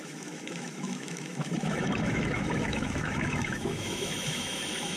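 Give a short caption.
Scuba diver breathing through a regulator underwater: two long bursts of exhaled bubbles gurgling.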